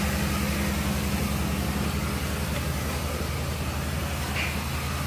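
Steady engine-like machine hum under an even, loud hiss, with one short tick about four and a half seconds in.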